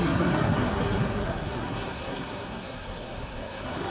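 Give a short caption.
Sea surf washing on a sandy beach, with wind on the microphone.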